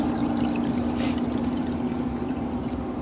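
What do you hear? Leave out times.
Aquarium water pouring and trickling, with a steady low pump hum.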